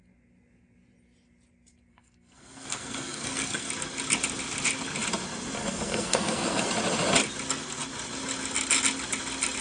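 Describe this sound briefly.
A small metal clink.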